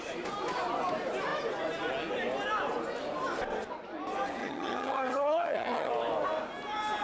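Several people talking over one another: spectators chatting close to the microphone, with no single voice standing out.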